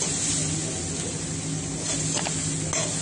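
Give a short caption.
Onion, carrot and green chilli frying with a light sizzle in a steel kadai while a metal slotted ladle stirs them and scrapes the pan.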